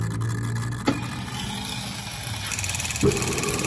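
Model gas-turbine engine beginning its start sequence: a low hum stops with a click about a second in, then a faint high whine starts near three seconds in, with a sharp click just after.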